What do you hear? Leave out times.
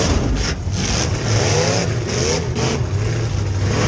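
Rear-mounted V8 of a demolition derby car running and revving up and down repeatedly, heard loud from inside the stripped car.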